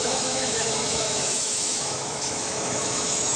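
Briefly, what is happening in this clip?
Plastic injection moulding machine running with a bucket-handle mould: a steady noise.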